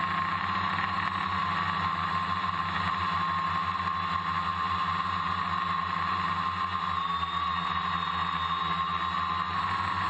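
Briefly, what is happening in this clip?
A drone's motors and propellers whirring, heard from the camera mounted on the drone itself. The high buzz is steady, and its pitch wavers slightly as the throttle shifts.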